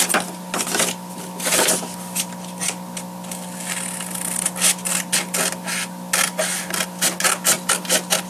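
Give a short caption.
Scissors snipping through folded paper.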